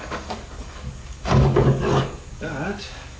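A man's short strained voice about one and a half seconds in, then a briefer one about a second later, as he pushes a heavy stone slab on steel-pipe rollers. Faint knocks and rubbing of the stone and rollers come between.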